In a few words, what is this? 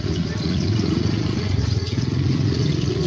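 motor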